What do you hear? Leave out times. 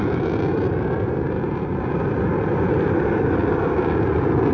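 Jet engine of a Thunderbirds F-16 fighter passing overhead: a loud, steady jet noise with a sweeping, phasing quality as the aircraft moves across the sky.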